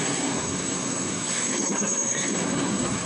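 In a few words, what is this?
metal lathe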